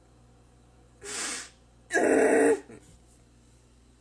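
A person's sharp breath in, then a single loud sneeze about two seconds in.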